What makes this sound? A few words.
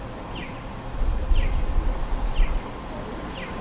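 chirp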